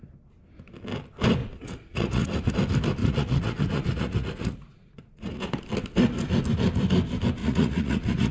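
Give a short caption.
Hand jab saw cutting through a drywall ceiling for an old-work box, in three long runs of rapid back-and-forth strokes. After them come scattered light knocks and scrapes.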